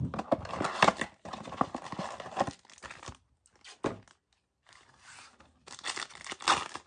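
Plastic wrap on a Panini Prizm football blaster box being torn and crinkled as the box is opened, then a short lull, then a foil card pack torn open near the end.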